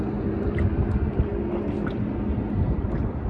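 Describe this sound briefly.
A steady low engine hum over a low rumble.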